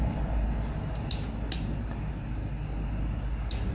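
Small slide switches on an FPGA development board flipped by hand: sharp little clicks, two close together about one and a half seconds in and one near the end.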